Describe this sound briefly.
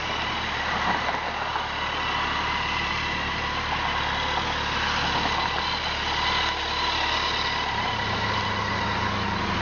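Kawasaki Concours 14's 1,352 cc inline-four engine idling steadily.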